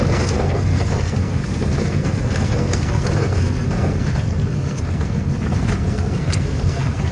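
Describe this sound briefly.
Steady road noise heard inside a moving car's cabin: a low rumble of engine and tyres on a rough, partly unpaved road under repair, with a few short knocks from bumps.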